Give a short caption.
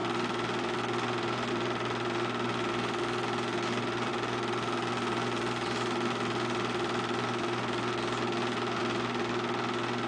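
Film projector running: a steady, unchanging motor whir and mechanical clatter.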